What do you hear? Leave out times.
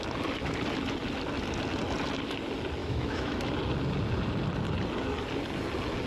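Mountain bike running down a rough dirt descent: continuous tyre noise with rattling and clicking from the bike over the ground, and wind rushing over the microphone.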